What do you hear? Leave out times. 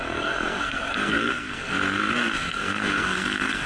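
Motocross bike engine revving hard and easing off again and again as it accelerates and slows through the track's sections, with frequent knocks and clatter from the bike over rough, rutted ground.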